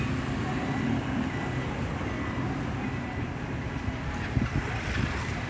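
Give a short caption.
Road traffic noise.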